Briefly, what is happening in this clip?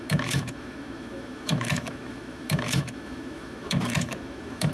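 Dual-power automatic transfer switch's changeover mechanism clacking as it operates.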